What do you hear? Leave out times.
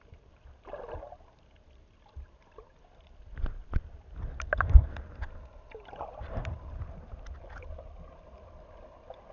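Muffled underwater sound through a camera's waterproof housing.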